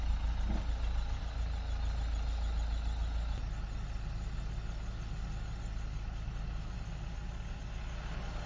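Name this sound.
vehicle engine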